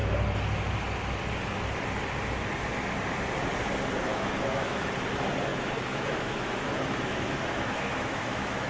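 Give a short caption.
Steady background room noise with faint, indistinct voices.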